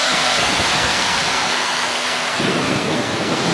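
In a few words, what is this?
wind and surf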